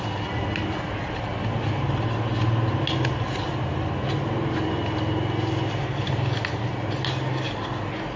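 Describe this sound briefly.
Origami paper crinkling and crackling as it is folded and creased by hand, with a few sharp crackles, over a steady low hum.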